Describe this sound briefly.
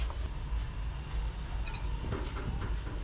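A steady low rumble, with a few light metallic clinks as the cast-iron exhaust manifold and cylinder head are handled.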